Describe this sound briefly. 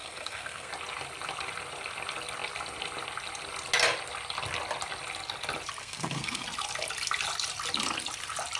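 Hot water running steadily from a tap into a sink of soapy water, with small plastic tubes being rinsed under the stream.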